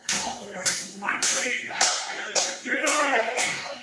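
Sharp slapping hits in a steady rhythm, about two a second, under raised voices in a hall.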